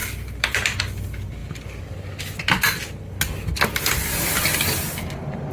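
A door being unlocked and opened: a run of sharp, irregular clicks from the lock and latch, then a soft hiss about three and a half seconds in as the door swings open.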